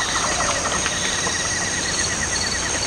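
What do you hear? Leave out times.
Tropical forest ambience with birds calling: rapid trills, short whistled notes and downward-sliding calls over a steady high-pitched drone.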